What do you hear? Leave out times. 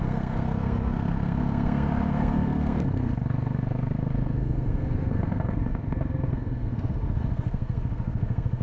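A Mutt motorcycle's single-cylinder engine running under way.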